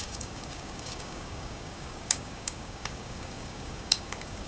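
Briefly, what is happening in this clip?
LEGO plastic pieces being handled and snapped together: sparse, sharp clicks over quiet room tone.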